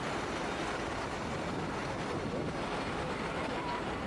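Goods train of tank wagons and hopper wagons rolling past on the rails, a steady noise of wheels and wagons.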